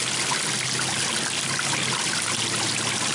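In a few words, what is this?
water feature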